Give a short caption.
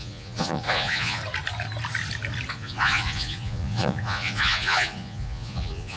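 Hands sloshing and splashing in a pot of water while washing raw goat meat and fish, with irregular splashes, drips and knocks as pieces are lifted out into a plastic bowl.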